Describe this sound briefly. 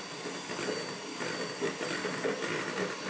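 Electric hand mixer creaming butter and powdered sugar in a bowl.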